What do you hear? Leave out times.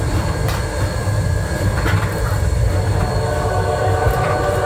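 Steam-hauled passenger train rolling along the track: a steady low rumble from the cars.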